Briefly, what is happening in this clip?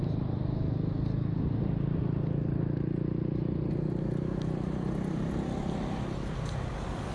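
City street traffic heard from a moving bicycle.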